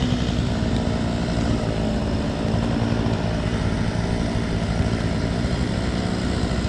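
A motor running steadily: an even low hum under a constant rushing noise.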